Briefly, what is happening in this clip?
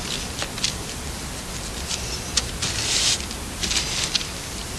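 A metal spoon and a knife scraping and dragging over floured baking paper as they fold a soft bread dough.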